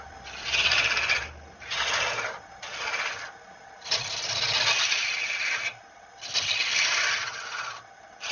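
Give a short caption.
Wood-lathe turning gouge cutting into a spinning wood blank, shavings tearing off with a rasping scrape.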